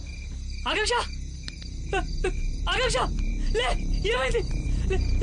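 A person's short wordless vocal sounds, about half a dozen in a row, each rising and falling in pitch, over steady cricket chirping.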